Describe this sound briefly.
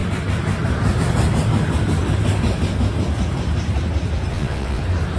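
Covered hopper cars of a long freight train rolling past close by, a steady noise of steel wheels running on the rails.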